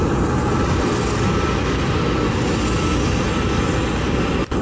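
Boeing 747-400 freighter's jet engines running steadily as the aircraft moves along the runway, a steady roar of engine noise that cuts out for an instant about three-quarters of the way through.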